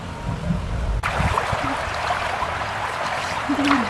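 Shallow stream running over stones: an even rushing of water that turns suddenly louder about a second in, with small splashes and ticks.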